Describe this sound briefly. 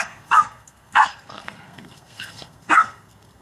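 A dog barking in rough play with a pit bull puppy: about ten short, sharp play barks in quick clusters of two or three, with quieter low rumbles between.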